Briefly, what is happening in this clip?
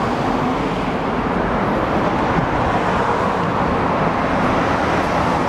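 Steady road traffic noise.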